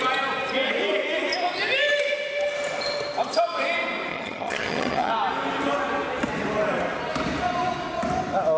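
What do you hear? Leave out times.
A basketball bouncing on a sports-hall court during play, with short sharp knocks scattered through. Players' shouts and calls echo around the large hall.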